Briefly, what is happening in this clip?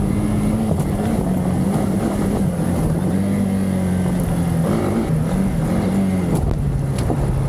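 Hero Xpulse 200's single-cylinder engine being ridden hard off-road, its pitch repeatedly climbing under throttle and dropping back.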